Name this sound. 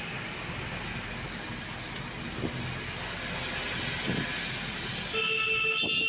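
car horn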